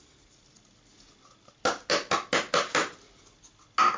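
A quick run of about seven sharp kitchen clicks or taps, starting about two seconds in, while spices are being added to minced meat in a food processor bowl. The room is nearly silent before them.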